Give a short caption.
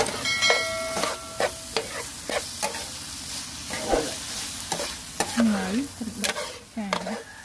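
Metal spatula scraping and knocking against a wok as pieces of eel are stir-fried, with the food sizzling in the hot pan.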